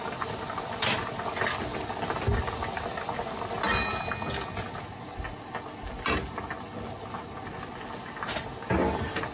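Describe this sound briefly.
Sea bream heads boiling in a stainless saucepan on a stove.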